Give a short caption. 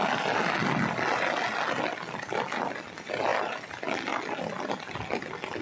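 Strong wind gusting in heavy rain, buffeting the microphone.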